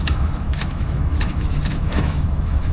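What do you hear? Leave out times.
Plastic clip clicks and rattling as a Raptor light is worked out of its snap-in clips on a TRD Pro grille: a string of short, irregular clicks over a low steady rumble.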